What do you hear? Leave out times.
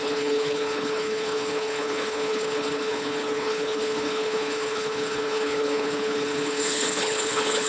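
Bandsaw running with a steady hum as it rough-rips reclaimed black walnut boards.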